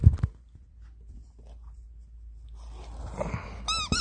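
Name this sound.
squeaky toy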